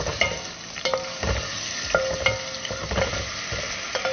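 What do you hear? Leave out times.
Ginger, garlic and pepper paste sizzling in hot coconut oil while a spatula stirs it. The spatula clinks and scrapes against the pan several times.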